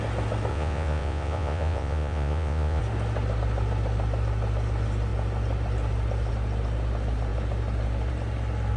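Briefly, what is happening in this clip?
Heavy diesel engine of a Shantui crawler bulldozer running steadily under load.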